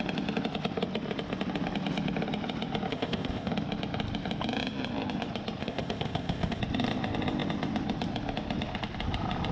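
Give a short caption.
Two-stroke dirt bike engine running at low revs.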